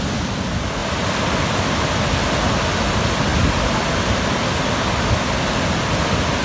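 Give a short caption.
Swollen Katsura River rushing fast, its water pouring over the weir as a steady roar, with gusts of wind on the microphone.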